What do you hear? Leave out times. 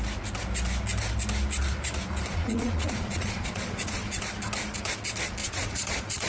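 A wet Alexandrine parakeet shaking out and flapping its feathers after a bath.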